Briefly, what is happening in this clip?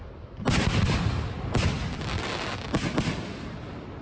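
Fireworks display: aerial shells going off with sharp bangs and crackling.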